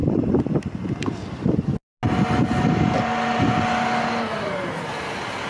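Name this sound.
train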